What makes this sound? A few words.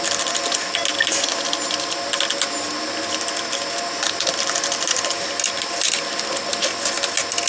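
screwdriver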